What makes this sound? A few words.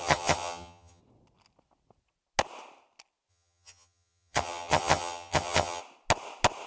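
pistol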